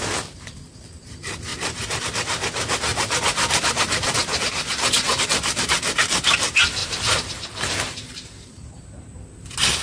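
Hand pruning saw cutting into a tree branch with quick, even back-and-forth strokes that stop about seven and a half seconds in. A short sharp knock follows near the end.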